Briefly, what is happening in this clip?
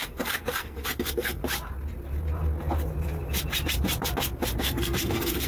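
Sticky lint roller rolled back and forth over a cloth garment, making a dense crackling in runs of strokes with a few short pauses.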